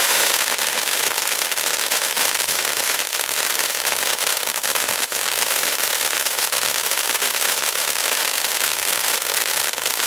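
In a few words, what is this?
firework fountain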